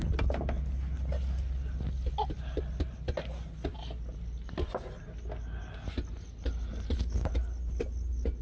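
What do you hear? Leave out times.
Irregular light clicks and taps, a few louder knocks among them, over a low steady hum.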